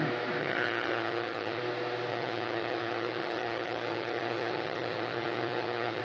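Electric fan running: a steady hum with an even hiss.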